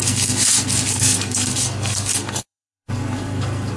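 Hands pressing and patting minced meat flat on floured aluminium foil: irregular soft squishing and rustling of the foil, the loudest stroke under a second in, over a steady low hum. The sound drops out completely for about half a second midway.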